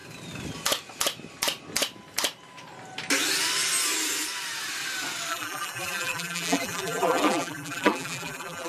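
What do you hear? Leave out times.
Woodworking tool noise: stretches of a power tool running.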